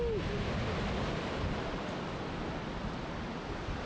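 Sea surf breaking on a rocky shore: a steady rushing wash of waves, with wind rumbling on the microphone. A held tone fades out about half a second in.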